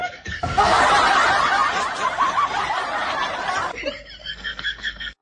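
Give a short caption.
A person laughing.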